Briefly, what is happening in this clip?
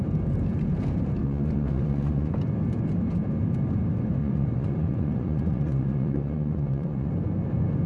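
Cabin noise inside an Airbus A320 during its takeoff run and climb-out: the twin turbofan engines at takeoff power make a steady, loud low rumble, with thin whining tones above it.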